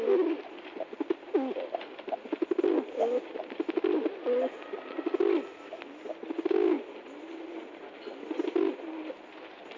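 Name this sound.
pigeon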